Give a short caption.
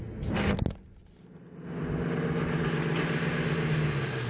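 Ford 6.8-litre V10 gas engine of a 1999 F450 Super Duty truck running.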